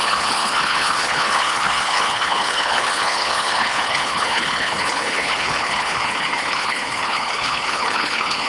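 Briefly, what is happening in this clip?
Electric model train locomotives running on track: a steady whirring of motors and gears with wavering whine, and a few clicks of wheels over the rails.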